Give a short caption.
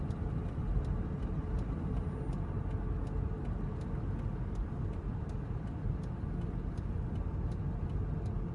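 A road vehicle driving, a steady low rumble of engine and road noise.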